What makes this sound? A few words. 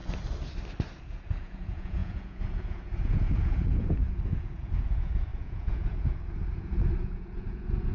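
motorboat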